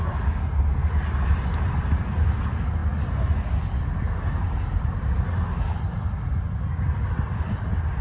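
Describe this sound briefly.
Steady low road rumble of a car cruising at highway speed, heard from inside the cabin.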